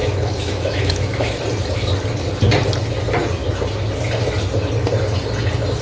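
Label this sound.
pouring water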